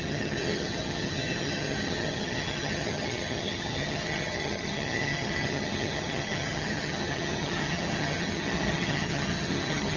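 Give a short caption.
Freight train tank cars rolling past: a steady rumble of steel wheels on the rails.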